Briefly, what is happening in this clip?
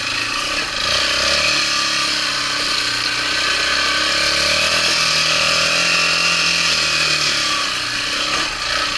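Yamaha Raptor 350 ATV's single-cylinder four-stroke engine running on the trail.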